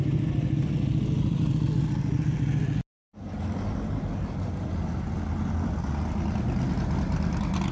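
Car engines as cars drive slowly past: first a steady low engine note as a classic Mini goes by, then, after an abrupt break about three seconds in, a red open-cockpit race car's engine passing, growing louder near the end.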